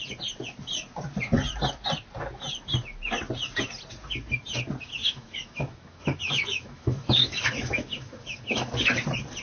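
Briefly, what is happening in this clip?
Young chicks peeping in quick, high, falling chirps, with a hen clucking now and then.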